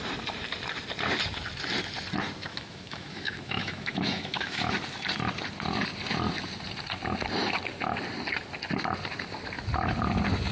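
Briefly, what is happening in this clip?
Pig munching acorns off the ground: an irregular run of short, faint crunches as it chews and noses through the leaf litter.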